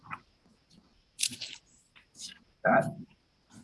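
A mostly quiet pause with a few short, faint breathy or rustling noises, then a voice saying a single word about three seconds in.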